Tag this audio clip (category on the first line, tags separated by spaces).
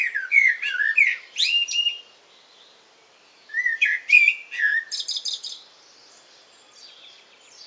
Soundscapes > Nature
France Haute-Vienne Birds Blackbird Bird